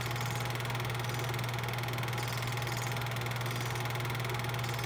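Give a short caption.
Film projector running.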